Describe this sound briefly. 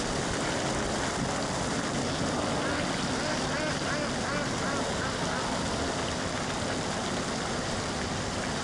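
Steady splashing hiss of water from a pond's spray fountain.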